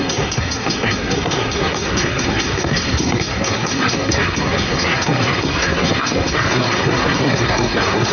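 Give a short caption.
Vintage passenger coaches of a steam-hauled excursion train rolling past, their steel wheels rumbling and clattering over the rail joints in a steady clickety-clack.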